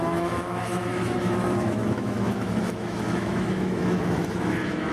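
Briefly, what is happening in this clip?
Several small single-seater race car engines running hard on a circuit, heard together with their pitches shifting up and down as the cars pass and change speed.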